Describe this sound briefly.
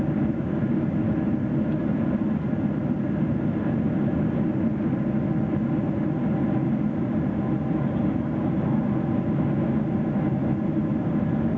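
Steady cabin noise of a Boeing 777-300ER in cruise: the low, even rumble of its GE90-115B engines and the airflow past the fuselage, heard inside the cabin.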